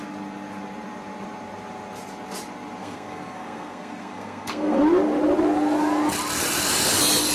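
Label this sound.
bench grinder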